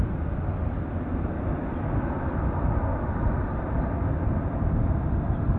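Airbus A330's Rolls-Royce Trent 700 jet engines at takeoff thrust on the takeoff roll: a steady, deep rumble of jet noise that grows a little louder near the end as the aircraft nears rotation.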